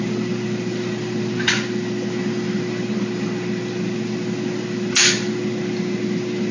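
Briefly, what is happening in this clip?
Steady hum of reef-aquarium pumps running.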